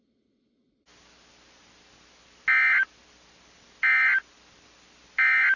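NOAA Weather Radio receiver sounding the Emergency Alert System end-of-message code: three short buzzy data bursts about a second and a half apart, marking the end of the alert broadcast. A steady radio hiss comes in about a second in and runs under the bursts.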